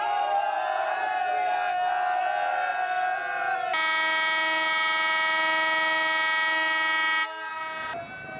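A diesel locomotive's air horn sounds one long, steady, loud blast starting about four seconds in and cutting off abruptly about three and a half seconds later. Before it, a crowd's voices are heard.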